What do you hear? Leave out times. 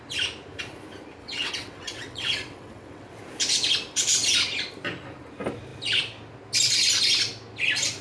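Tailor's chalk drawn in repeated strokes across cotton fabric along a steel ruler.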